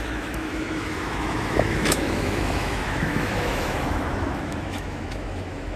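A motor vehicle passing on a road, its noise swelling and then fading, with a short sharp click about two seconds in.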